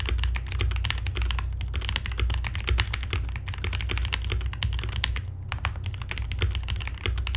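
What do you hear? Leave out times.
Fast, continuous typing on a mechanical keyboard with lubed Durock POM linear switches (Krytox 205g0) in a KBDfans KBD67 Lite R2 with doubleshot ABS keycaps.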